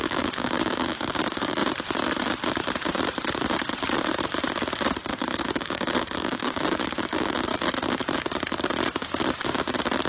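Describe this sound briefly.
Fireworks barrage: many shots launching, bursting and crackling at once, loud and without a break.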